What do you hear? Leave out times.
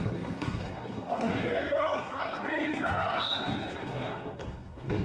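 Basketball bouncing on a gym floor during play, with overlapping crowd voices and shouting in an echoing gymnasium.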